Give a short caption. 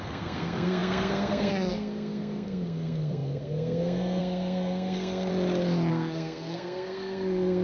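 Subaru rally car's flat-four boxer engine driven hard, its revs climbing and dropping again and again.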